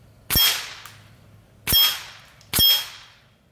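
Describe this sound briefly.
JSB King 25-grain pellets from a .25 caliber Evanix Max Air semi-auto PCP rifle striking an AR500 steel plate, each hit a sharp clang with a short metallic ring.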